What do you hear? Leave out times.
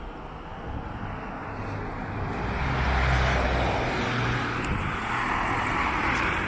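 Road traffic passing close by.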